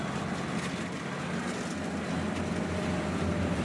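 Kubota DC70 combine harvester's diesel engine and threshing mechanism running steadily under load while it cuts rice.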